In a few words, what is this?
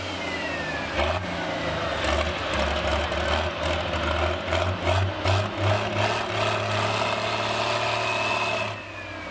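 tractor engine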